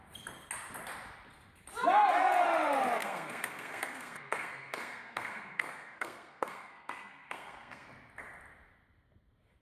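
Celluloid/plastic table tennis ball clicking sharply off bats and table in a rally, roughly two hits a second. A loud shout with falling pitch comes about two seconds in, and the ball sounds stop near the end.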